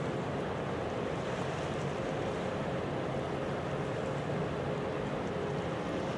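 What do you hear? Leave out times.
Container ship's engines and machinery running, a steady hum with one constant tone over an even hiss.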